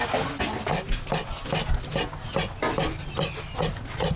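Meat cleaver chopping cooked pork on a round wooden chopping block, in steady strikes about two or three a second.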